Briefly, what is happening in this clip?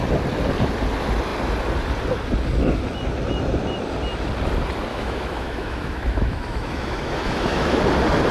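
Sea waves washing against jetty rocks, with wind buffeting the microphone.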